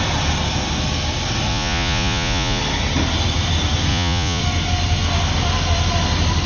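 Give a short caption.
Steady workshop noise.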